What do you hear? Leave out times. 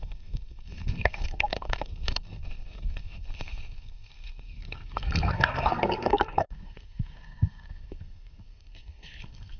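Water gurgling and bubbling.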